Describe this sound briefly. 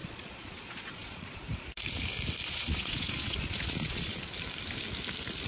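Water running and splashing.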